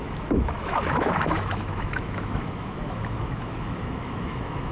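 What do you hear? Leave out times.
Handling noises aboard a fishing kayak over a low, steady background.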